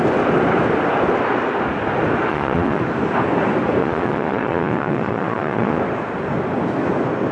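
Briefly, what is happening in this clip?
Jet airliner engines running, a steady rushing noise throughout.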